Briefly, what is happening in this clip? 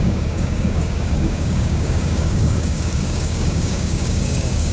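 Steady low drone inside the cabin of a KiHa 48 diesel railcar under way: the underfloor diesel engine and the wheels on the rails, an even rumble with no breaks.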